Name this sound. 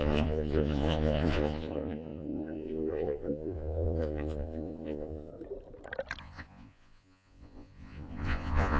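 scuba bubbles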